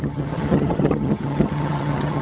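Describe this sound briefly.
Wind buffeting the microphone over the steady hum of a running vehicle engine.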